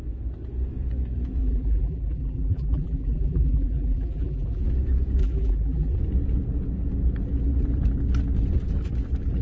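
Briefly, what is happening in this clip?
Car driving, heard from inside the cabin.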